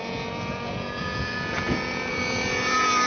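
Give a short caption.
Radio-controlled model airplane's O.S. 46 LA two-stroke nitro glow engine running at high revs in a flyby.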